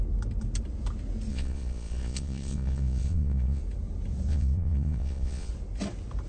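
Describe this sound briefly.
Inside a moving car: a steady low rumble of engine and tyres on a snow-covered road, with occasional small clicks and knocks from the cabin.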